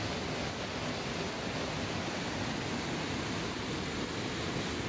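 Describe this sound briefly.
Floodwater rushing through the open spillway gates of a dam.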